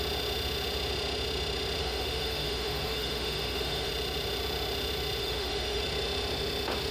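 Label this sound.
lathe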